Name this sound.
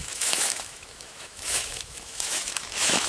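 footsteps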